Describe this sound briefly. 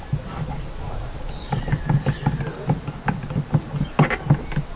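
Knocks, taps and clicks from the newly fitted top-hung wooden window frame being pushed open and handled from inside the truck body.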